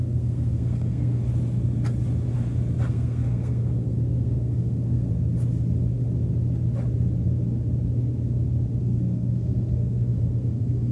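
Steady low electrical-sounding hum with a few faint ticks: background room tone.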